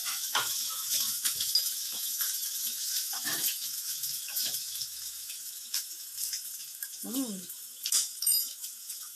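Thick biko (glutinous rice cooked down in coconut milk) sizzling in a pan as a metal spatula stirs and scrapes it, with frequent clicks of the spatula against the pan. A few sharp, loud knocks come near the end.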